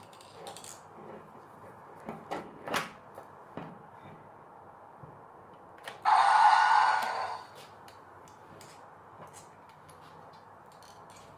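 Plastic joints of a Scorpios Rex action figure clicking and rattling as its head and arms are posed, with a few sharper clicks about two and a half seconds in. About six seconds in comes a loud rasping burst lasting over a second.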